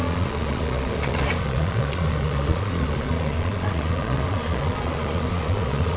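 Steady low mechanical hum and rumble, with a few faint clicks and taps.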